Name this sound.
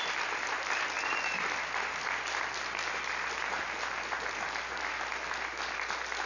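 audience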